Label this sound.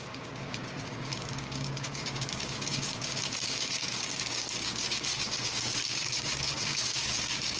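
frying food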